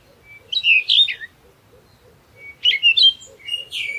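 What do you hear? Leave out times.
Bird chirping.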